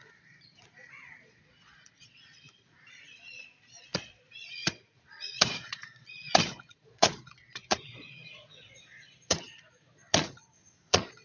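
A heavy butcher's cleaver chopping through the bone of a buffalo head on a wooden chopping block. About nine sharp blows land in the second half, each less than a second after the one before.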